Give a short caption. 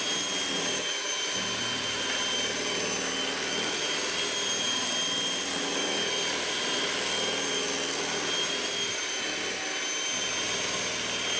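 Electric mixer running steadily, beating eggs into a mix of sugar, brown sugar and oil. Its motor gives a high-pitched whine over a constant rushing hiss.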